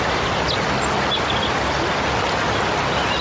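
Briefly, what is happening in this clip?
Steady running-water noise like a stream.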